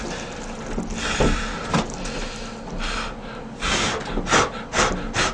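Freshly boiled instant ramyeon noodles being slurped in a string of short, quick sucks starting about three and a half seconds in. Before that come a few light clicks of metal chopsticks against the bowl.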